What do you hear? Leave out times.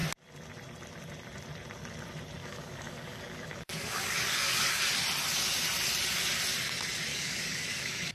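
Sliced apples and bananas sizzling and bubbling in a cast iron pan as they are stirred with a spoon, over a steady low hum.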